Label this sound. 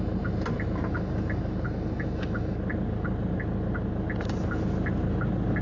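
turn signal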